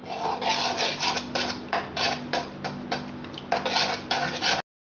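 Stirring a thin wheat-flour and besan batter in a metal bowl: repeated wet scrapes and clinks of the stirring hand and utensil against the bowl, a few a second. The sound cuts out briefly near the end.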